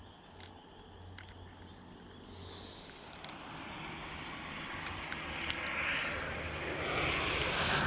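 Engine noise of a passing vehicle or plane, a steady low hum with a wide rushing noise that swells louder toward the end. Two sharp clicks come in the middle.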